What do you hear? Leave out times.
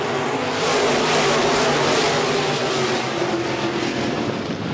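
A pack of dirt-track modified race cars at full throttle on a restart, many V8 engines running together.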